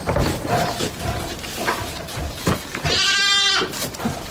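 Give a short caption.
Zwartbles lambs bleating.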